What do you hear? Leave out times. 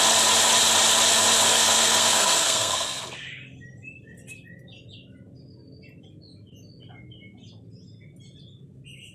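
Countertop electric blender puréeing chilies, shallots, garlic, candlenut, turmeric and ginger into a spice paste for sambal. A quieter low hum comes first.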